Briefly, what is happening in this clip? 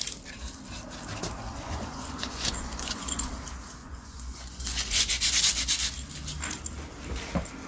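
Hand sanding with 320-grit aluminium-oxide sandpaper on a metal watch case and bracelet: rapid back-and-forth scratchy strokes that come in long runs with short pauses, roughening the metal before spray paint.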